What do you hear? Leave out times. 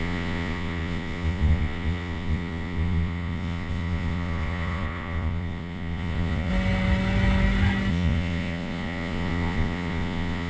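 Race car engine heard from inside the stripped cockpit, running under load with its pitch slowly climbing.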